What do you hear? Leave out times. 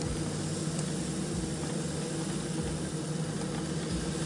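Basted beef short ribs sizzling and hissing on the hot plate of an electric smokeless indoor grill, over a steady low hum.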